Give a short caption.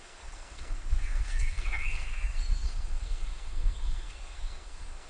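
Forest ambience: scattered bird calls and chirps over a steady high insect drone.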